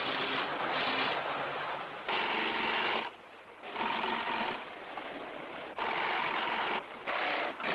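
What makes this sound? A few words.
sewing machine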